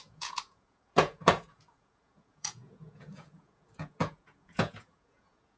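Short clicks and light knocks from handling a hot glue gun and small foam craft pieces on a work table, scattered through the first five seconds, the loudest about one and a half seconds in.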